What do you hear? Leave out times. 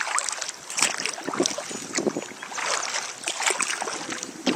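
Kayak paddle strokes: the blades dip into the river, with water splashing and dripping off them in an uneven run of short splashes.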